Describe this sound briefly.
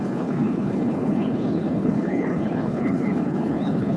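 Steady, distant rumble of a pair of C36-7i diesel locomotives approaching, with birds chirping in short whistles over it.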